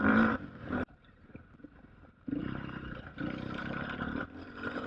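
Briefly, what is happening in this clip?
KTM off-road motorcycle engine revving up and down with the throttle in repeated surges.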